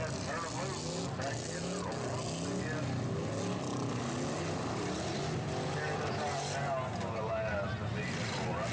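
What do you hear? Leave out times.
Several demolition derby cars' engines running and revving at once, their pitch rising and falling, with a few sharp knocks of cars colliding.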